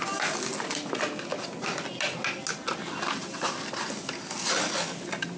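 A Hot Wheels car's blister pack being opened by hand: the plastic blister and cardboard card crackle and click in irregular sharp snaps, with a longer crinkling tear near the end.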